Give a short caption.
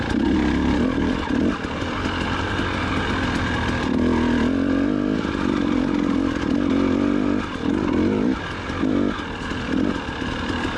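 Dirt bike engine being ridden along a rough forest single-track.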